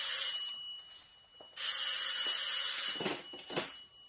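Telephone bell ringing twice, each ring loud and about a second long or more with a short pause between, followed by a couple of short knocks near the end as the receiver is picked up.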